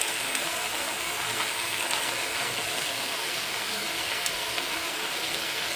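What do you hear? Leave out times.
Cabbage and gram-flour (besan) koftas deep-frying in hot oil in a kadhai: a steady sizzle with small crackles.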